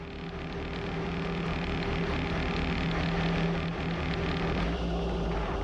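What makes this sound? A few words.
car engine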